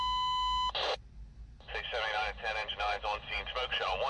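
A steady high beep from a fire-dispatch radio for about the first second. It ends in a short burst of static, and then a dispatcher's voice comes over the radio.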